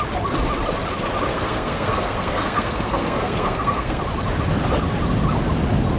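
Fishing reel squeaking as it is cranked: a wavering squeak with quick, even ticking. The reel is dry and needs oil.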